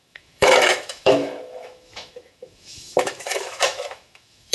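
Kitchenware clinking and knocking as broiled pineapple pieces are gathered off a metal baking sheet into a glass compote dish. There are about five sharp knocks, and the first rings briefly.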